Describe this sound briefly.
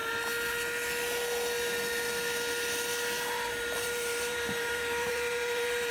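Besteek 12-volt 120 W handheld car vacuum switching on.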